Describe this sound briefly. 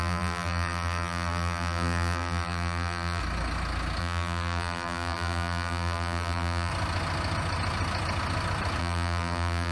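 JCB 3DX backhoe loader's 4.8-litre naturally aspirated four-cylinder JCB ecoMAX diesel running steadily while the backhoe arm is worked hydraulically.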